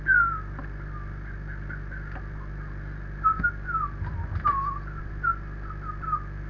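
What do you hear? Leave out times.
Short whistled chirps and falling glides come and go throughout.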